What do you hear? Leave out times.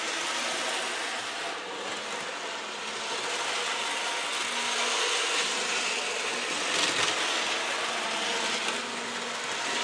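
N gauge model train locomotive running on its track loop.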